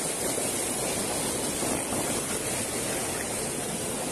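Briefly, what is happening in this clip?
Shallow rocky stream rushing steadily over stones.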